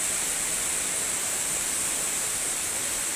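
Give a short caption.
Floodwater rushing steadily, an even roar of moving water with a strong hiss and no breaks.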